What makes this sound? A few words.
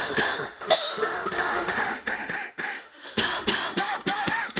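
cough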